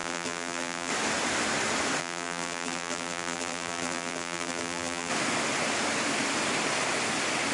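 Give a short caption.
Waterfall pouring down a rock face and splashing onto the rocks below: a steady, unbroken rush of falling water.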